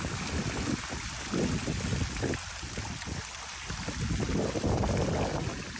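Water falling from a tiered fountain's bowls and splashing into its basin, a steady splashing hiss, under a low rumble of wind on the microphone that swells and eases in gusts.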